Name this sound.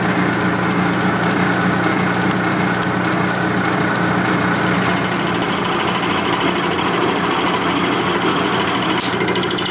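milling machine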